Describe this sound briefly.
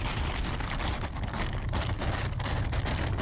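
Close, dense crackling and rustling of a plastic bag and jacket fabric being handled right against a chest-mounted camera, over a steady low rumble.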